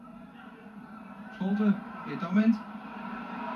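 Football stadium crowd noise on a TV broadcast, swelling steadily as an attack builds toward goal, under a commentator's voice.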